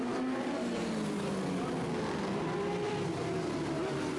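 Racing motorcycle engines running hard at high revs as several bikes pass on the street circuit, the engine pitch rising and falling as they accelerate and change gear.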